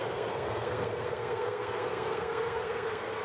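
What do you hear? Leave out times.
A freight train of covered wagons approaching and running past close by, its wheels clattering on the rails.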